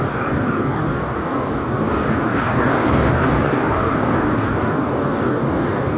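Wind rushing over the microphone together with steady ocean surf, swelling a little about halfway through.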